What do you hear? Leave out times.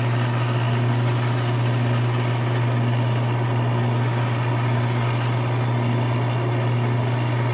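Steady low machine hum.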